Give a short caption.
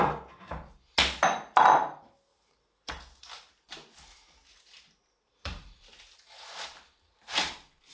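Kitchen handling sounds with silence between them.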